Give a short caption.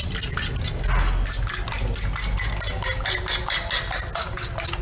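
A fork beating raw eggs in a ceramic plate.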